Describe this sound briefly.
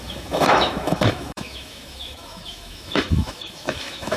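Kitchen knife slicing an onion on a wooden cutting board, with scattered sharp knocks of the blade and onion against the board.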